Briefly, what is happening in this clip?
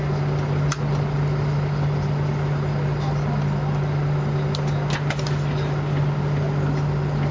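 Outdoor city street ambience: indistinct voices and road traffic.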